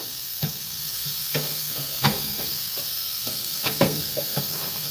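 Hand-held plasma cutter cutting through a car's sheet-steel floor pan: a steady hiss from the torch, with scattered sharp crackles and a low hum that comes and goes.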